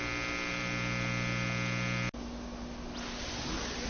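A held organ chord rings on over a steady hum and is cut off abruptly a little over two seconds in. Electrical hum and hiss follow, with a brief faint high rising squeal, in the gap between two garage-rock album tracks.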